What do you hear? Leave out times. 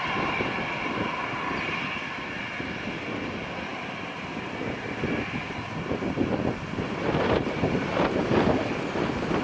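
Airbus A320-214's CFM56 turbofan engines running at taxi power: a steady jet whine over an uneven low rumble.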